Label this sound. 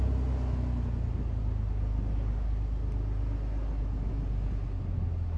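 diesel truck engine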